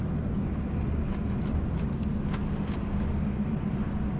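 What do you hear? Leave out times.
MAN TGX truck's diesel engine droning steadily with road noise inside the cab while cruising, with faint scattered clicks and rattles.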